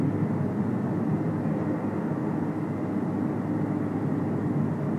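Olive mill crusher running steadily, its large rollers turning through the pan and grinding olives into a thick paste; an even, unbroken machine noise.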